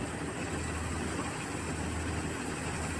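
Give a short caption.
Preet 987 combine harvester running with a steady mechanical drone while its unloading auger pours threshed wheat grain into a trailer.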